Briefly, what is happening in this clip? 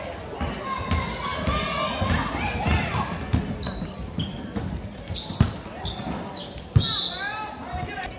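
A basketball being dribbled and bouncing on a hardwood gym floor during play, with scattered sharp knocks.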